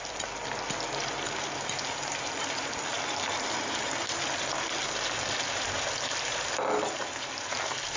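Minced beef and chopped onions sizzling steadily in a hot frying pan, as the onions and garlic are added for browning. There is a short knock about six and a half seconds in, and a wooden spoon starts scraping and stirring near the end.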